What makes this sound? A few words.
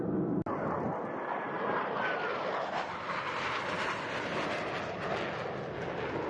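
jet aircraft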